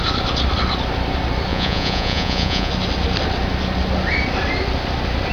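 Manual toothbrush scrubbing teeth: a faint, irregular scratching of bristles.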